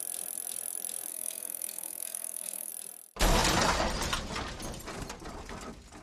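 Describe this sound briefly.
Mountain bike riding along a muddy forest track: tyre and drivetrain noise with a steady high whir.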